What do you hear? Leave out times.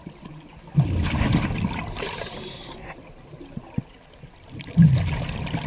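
Underwater breathing through a scuba regulator.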